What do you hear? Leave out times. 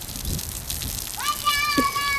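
Pop-up lawn sprinkler spraying a jet of water, a steady hiss.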